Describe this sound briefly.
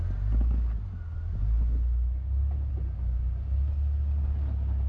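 Jeep on a rocky dirt trail.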